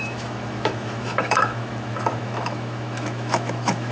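Irregular light metallic clicks and taps from a valve being lapped into the cylinder head of a Stover CT-2 hit-and-miss engine, the valve lifted and set back down on its seat in grinding compound. A steady low hum runs underneath.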